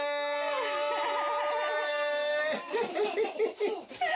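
Children's voices holding one long drawn-out shout, the end of a chanted 'Eduplay!' greeting. About three seconds in it breaks off into giggling and laughter.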